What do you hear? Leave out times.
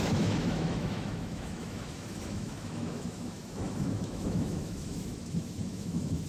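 Thunder and rain.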